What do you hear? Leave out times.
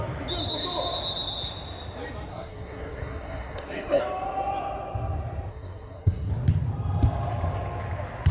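Indoor soccer in a large, echoing turf hall: the ball being kicked and bouncing with sharp knocks, and players shouting to each other.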